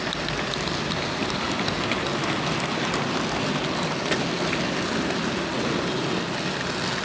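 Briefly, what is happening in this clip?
00 gauge model locomotives running on the layout track.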